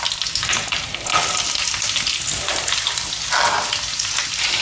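Hot oil sizzling in a nonstick frying pan with tempering spices and chopped onions. A wooden spatula scrapes and stirs, with short clicks and scrapes over the steady hiss.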